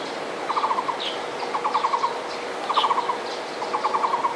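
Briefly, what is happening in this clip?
Taiwan barbet calling.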